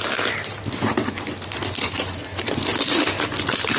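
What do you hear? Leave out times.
A parcel being cut open with a knife: the blade scraping and slitting through cardboard and the taped plastic wrapping, with irregular crinkling and tearing.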